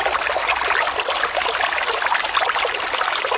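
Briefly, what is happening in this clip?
Small mountain stream running over rocks: a steady, even rush of flowing and splashing water, bright rather than deep, with no change throughout.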